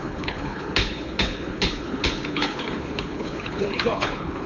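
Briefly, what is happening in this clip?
Blacksmith's hand hammer striking red-hot iron on an anvil while forging a hinge strap, each blow a sharp ringing clang.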